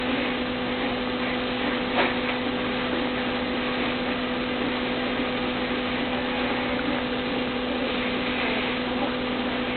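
A steady two-tone electrical hum over a background hiss, with one faint click about two seconds in.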